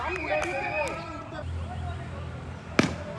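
Cricket bat striking the ball once, a sharp crack about two and a half seconds in, followed by a lighter knock; faint voices before it and shouting starting right after.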